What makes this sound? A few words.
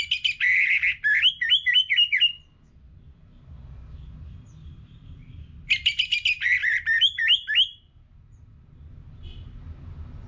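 thrush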